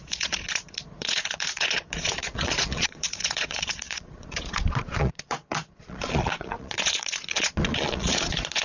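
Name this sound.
plastic bag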